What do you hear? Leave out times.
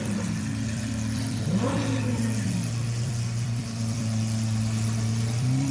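Lamborghini Aventador SV's V12 idling steadily.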